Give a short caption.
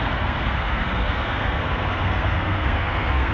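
Steady outdoor city noise: a low rumble of traffic and wind on the microphone.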